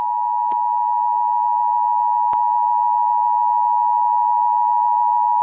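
Emergency Alert System attention signal: the steady two-tone alarm held unbroken, announcing a severe thunderstorm warning.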